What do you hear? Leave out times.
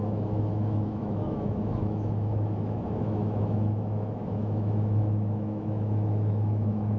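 Engines of a small twin-engine commuter airliner at takeoff power, heard from inside the cabin. It is a loud, steady drone with a strong low hum that carries on through the takeoff run and the first climb after liftoff.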